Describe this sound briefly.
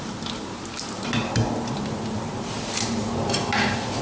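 A ladle scooping creamy mushroom sauce from a frying pan and spreading it in a glass baking dish.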